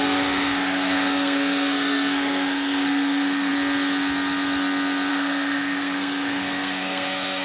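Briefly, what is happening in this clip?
STARQ ST1800U 1800-watt electric pressure washer with a universal motor, running steadily while it sprays shampoo foam through a snow-foam lance.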